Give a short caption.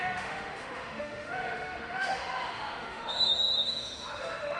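Volleyball match sounds in an echoing gymnasium: players calling and spectators talking throughout, with the ball being struck and hitting the floor.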